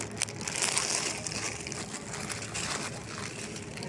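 Plastic wrapping on bagged vegetables rustling and crinkling as they are handled, with a few sharp crackles near the start, over a steady low background hum.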